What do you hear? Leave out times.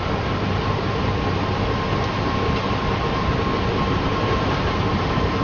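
Tractor-mounted snowblower running steadily as it chews through a packed snowbank and blows the snow into a truck container, over the drone of heavy diesel engines with a steady high whine. The sound grows slowly louder.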